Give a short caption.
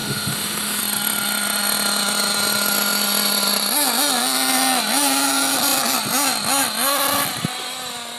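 Nitro engine of a Kyosho Inferno MP7.5 1/8-scale RC buggy running, its throttle blipped in quick repeated revs.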